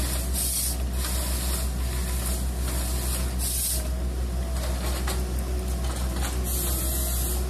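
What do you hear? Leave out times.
Komatsu tracked excavator with a felling head, its diesel engine running steadily under load.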